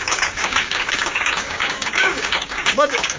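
Audience applauding, a dense patter of hand claps with a few scattered voices among it. A man's voice starts speaking near the end.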